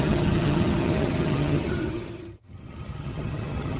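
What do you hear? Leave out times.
Jet engines of a Japan Airlines Boeing 737 on landing.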